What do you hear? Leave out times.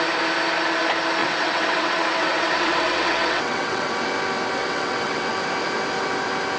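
Drilling machine running steadily, its bit boring through a metal plate held in a machine vise.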